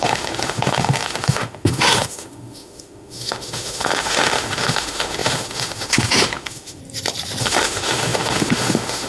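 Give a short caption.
Hands crushing and crumbling pressed baking soda blocks, an irregular crunchy crackling as the blocks break into fragments and powder, stopping briefly several times between handfuls.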